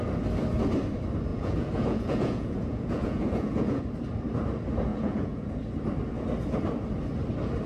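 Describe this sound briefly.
Inside a JR East EV-E301 battery-electric train running at speed. There is a steady rumble of wheels on rail with clickety-clack from the rail joints, and a steady low hum beneath.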